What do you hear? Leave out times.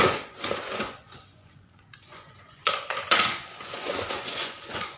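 Plastic mailer bag crinkling and crackling as it is handled and opened, in irregular bursts with sharper crackles now and then.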